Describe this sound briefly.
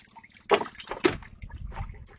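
Wet fish being dropped one at a time into a plastic mesh basket, with drips: a few short, separate wet knocks.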